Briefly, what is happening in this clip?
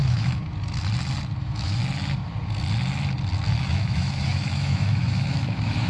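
Several demolition derby car engines running and revving hard, their pitch repeatedly rising and falling as they push against each other.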